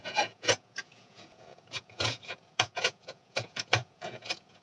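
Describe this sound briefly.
A utility-knife blade scraping old dried gasket adhesive off the edge of a loudspeaker horn, in short, irregular strokes.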